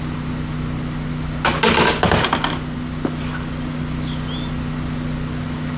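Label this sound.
coins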